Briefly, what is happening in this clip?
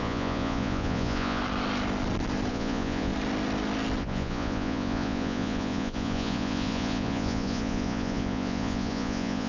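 Steady engine drone from a pack of riders on dirt bikes, ATVs and scooters cruising together, mixed with road and wind noise.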